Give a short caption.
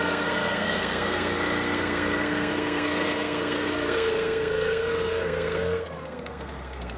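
Chieftain tank's Leyland L60 multi-fuel engine running loud under way.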